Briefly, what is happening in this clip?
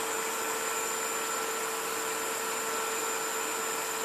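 Cuisinart electric hand mixer running steadily, its beaters whipping egg yolks and sugar in a glass bowl: a constant motor whine with a whirring hiss.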